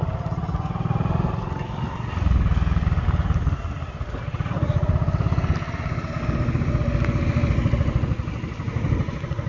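A two-wheeler's small petrol engine running under load, with its revs rising and falling every second or two.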